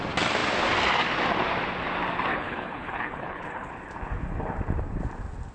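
A close thunderclap: a sudden sharp crack just after the start, then loud rolling thunder that slowly fades over several seconds.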